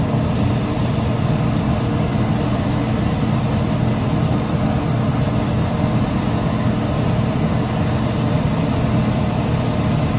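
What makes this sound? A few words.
stovetop cooking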